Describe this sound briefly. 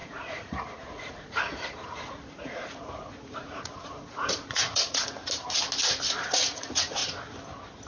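Two dogs, an English Setter and an Australian Shepherd mix, tugging a toy between them: low dog play noises.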